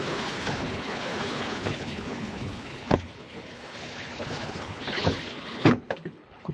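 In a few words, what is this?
boat bow wave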